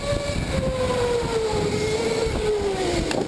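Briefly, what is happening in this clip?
Electric go-kart motor whining under the driver, its pitch climbing as the kart accelerates and dipping again each time it slows for a corner, over a steady rushing noise.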